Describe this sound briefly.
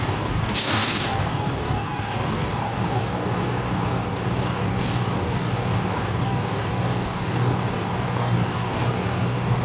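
Fire engine's diesel idling steadily.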